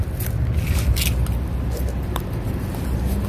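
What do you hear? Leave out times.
Puppies chewing raw fish and quail eggs, with scattered sharp crunches and clicks over a steady low rumble.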